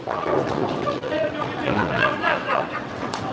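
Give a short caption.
Bowling alley din: balls rolling down the lanes and pins crashing with sharp clatters, under steady chatter of voices.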